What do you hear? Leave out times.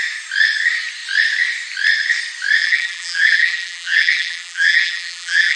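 Keel-billed toucan calling.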